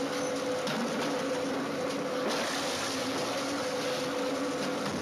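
Heavy crushing machine running, a loud steady drone with a constant hum.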